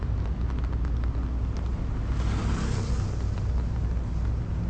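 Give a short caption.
Busy city street ambience: a steady rumble of traffic.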